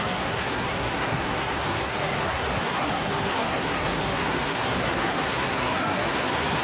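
Steady, even rushing hiss of water, with no changes or separate events.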